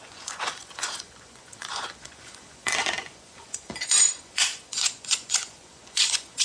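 Metal spoon scooping soft avocado flesh out of the skin and knocking against the rim of the bowl to shake it off: a run of short scrapes and clicks, with a few sharp ringing taps in the second half.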